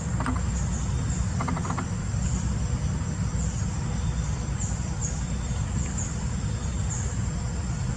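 Insects chirping in short high calls at irregular intervals over a steady low rumble, with a few faint clicks.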